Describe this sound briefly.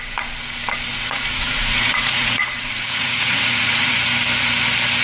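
Raw ground beef frying in a hot oiled pan with sautéed onion, garlic and red chili: a steady sizzle.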